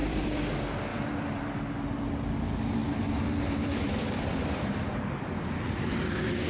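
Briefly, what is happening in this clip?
Motorway traffic noise: vehicles passing.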